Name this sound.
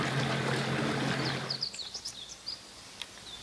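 trolling motor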